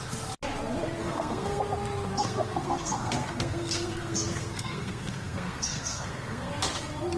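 Chicken clucking in low, drawn-out calls, with small birds chirping in the background.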